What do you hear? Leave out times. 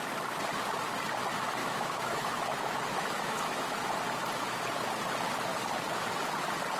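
Floodwater rushing across a roadway and pouring over a concrete median curb.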